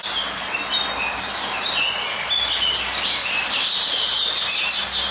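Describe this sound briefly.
Small woodland birds chirping and singing throughout.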